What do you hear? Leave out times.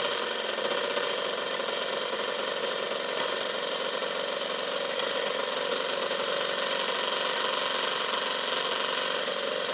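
The twin DLA32 two-stroke petrol engines of a large RC Transall C-160 scale model running steadily.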